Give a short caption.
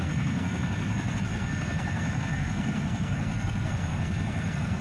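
CH-47 Chinook tandem-rotor helicopters running on the ground: a steady, loud, fast low rotor beat with a high, even turbine whine over it.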